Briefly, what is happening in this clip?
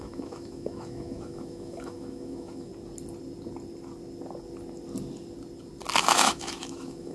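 A person biting into and chewing crunchy toasted bread topped with tomato.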